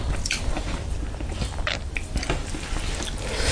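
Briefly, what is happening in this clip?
Close-miked chewing of a mouthful of pork and rice, with several sharp, wet mouth clicks and smacks.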